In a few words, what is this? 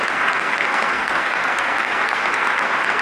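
applause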